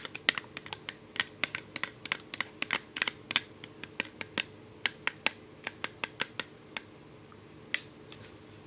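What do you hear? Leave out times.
A spoon clicking and scraping against a clear plastic cup while stirring thick green slime.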